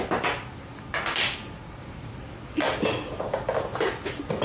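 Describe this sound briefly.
Plastic parts of a mandoline slicer clattering and knocking against each other and on a wooden tabletop as they are handled: irregular clicks and taps, several in quick clusters.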